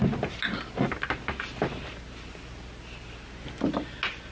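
Handling noise: scattered light taps, clicks and knocks, several in the first two seconds and a few more near the end, with no voice.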